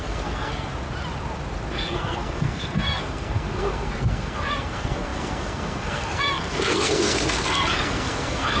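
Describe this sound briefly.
Waterfront city ambience: many birds giving short calls over a steady low rumble of traffic.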